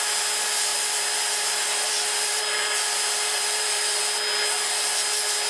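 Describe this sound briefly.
Abrasive blast cabinet running: a steady hiss of compressed air and grit blasting small metal parts clean of rust and paint.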